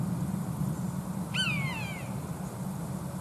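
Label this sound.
buzzard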